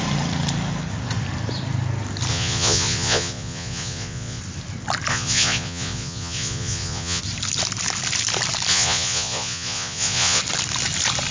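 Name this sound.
muddy water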